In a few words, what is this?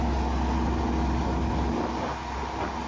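dump truck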